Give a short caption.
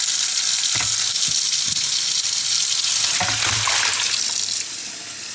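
Kitchen tap running steadily into a plastic colander in a steel sink.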